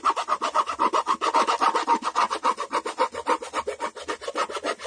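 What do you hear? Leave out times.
A hand tool rasping at the wooden edge of a Stratocaster-copy guitar body, rounding off its squared edge in quick, continuous back-and-forth strokes.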